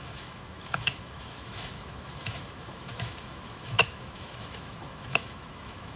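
About six short, sharp clicks and taps at irregular intervals, some with a brief ring, the loudest about halfway through.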